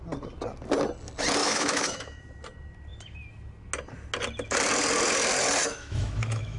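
Cordless drill running in three short bursts as it drives in the long bolts that fasten a license plate extender to a vehicle lift, with a few clicks and knocks in between.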